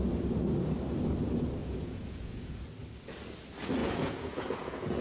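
Thunder: a deep rumble that swells at once and fades over a few seconds, then a sharper crack about three and a half seconds in, with smaller crackles trailing after.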